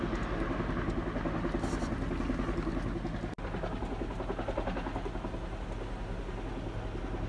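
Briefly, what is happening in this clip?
Utility helicopter hovering on a long line, its rotor and turbine making a steady drone with a rapid rotor beat.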